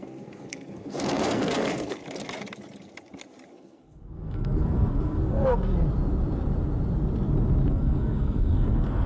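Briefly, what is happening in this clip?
Vehicle driving noise.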